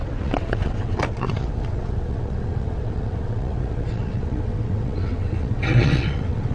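A car's steady low running hum heard from inside the cabin as it sits pulled up, with two sharp clicks about half a second in and a short rustling burst about five and a half seconds in.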